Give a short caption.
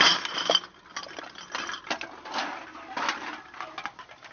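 Empty glass bottles clinking and rattling against each other, heard at a distance, in irregular bursts of ringing clinks with short pauses between them.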